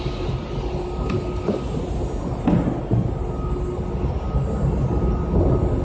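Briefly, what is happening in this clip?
Powered warehouse truck rolling across a concrete floor.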